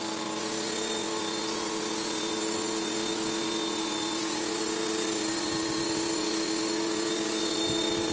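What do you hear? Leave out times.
Pressure washer running: a steady motor and pump hum under the hiss of the high-pressure water jet blasting algae off the pond walls.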